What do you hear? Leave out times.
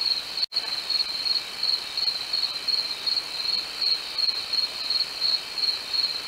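Night insects, crickets or katydids, chirping steadily in an even pulsing rhythm, with fainter insect trills beneath.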